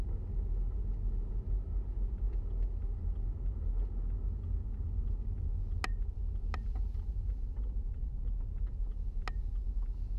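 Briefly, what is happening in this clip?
Steady low rumble of a 2014 BMW 116i driving on a snow-covered road, engine and tyre noise heard from inside the cabin, with a few sharp ticks along the way.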